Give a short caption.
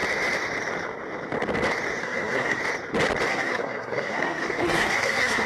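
Rushing, crackling noise of choppy seawater and wind buffeting a camera on a sea kayak paddling through rough, breaking waves.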